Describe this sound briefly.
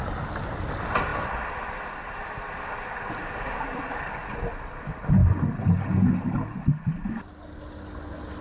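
Swimming-pool water lapping and splashing.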